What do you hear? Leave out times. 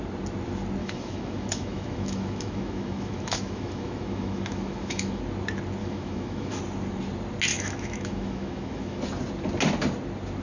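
An egg tapped against a metal spoon and cracked open over a china plate: scattered sharp clicks and taps.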